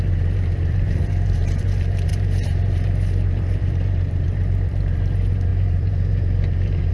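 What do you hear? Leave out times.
A fishing boat's engine running at a steady low hum, with scattered knocks and rattles from wire-mesh fish traps being hauled aboard and handled.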